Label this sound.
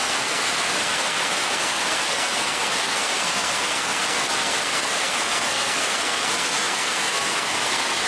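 stream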